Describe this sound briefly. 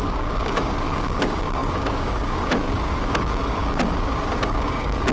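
Loud, steady in-car driving noise of engine and tyres rolling on a snow-covered road, heard through a dashcam microphone.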